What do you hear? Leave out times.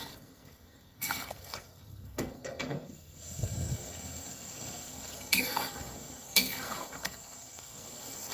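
Metal spatula scraping and knocking against a stainless-steel wok as noodles and vegetables are stir-fried.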